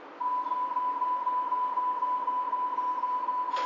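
Warning tone inside a Hamburg DT3-E U-Bahn car: one steady high beep starts about half a second in and holds on, with a sharp click near the end.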